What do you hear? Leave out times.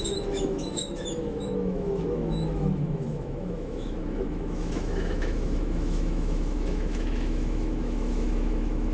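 Drivetrain whine and engine of a 2004 New Flyer D40LF bus with a Cummins ISL engine and ZF Ecomat automatic, heard from inside the cabin.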